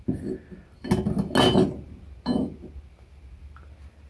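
Clunks and knocks of a metal ingot mould and pliers being handled and set down on a brick: three separate knocks, the loudest about one and a half seconds in.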